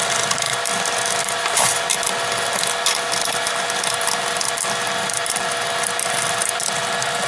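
Small Phillips screwdriver backing screws out of a plastic laptop bottom case: many irregular clicks and scrapes of the bit in the screw heads over a steady hum. The sound cuts off suddenly at the end.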